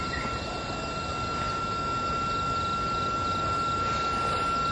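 Steady night insect chorus, heard as one unbroken high tone over a faint even hiss.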